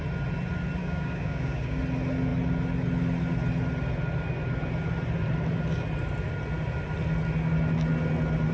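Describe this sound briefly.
A large engine idling steadily: a low, even hum with a few steady tones over it.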